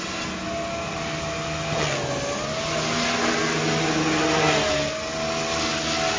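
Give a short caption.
Electric motor and rotor whine of an HK250GT radio-controlled helicopter in flight.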